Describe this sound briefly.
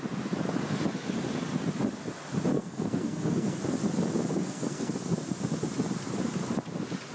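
Wind buffeting the microphone over the steady rumble of a car driving along a road.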